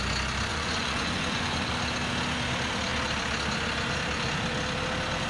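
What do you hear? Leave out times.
Diesel engine of a truck loaded with acacia logs, running under load as it crawls along a muddy dirt track.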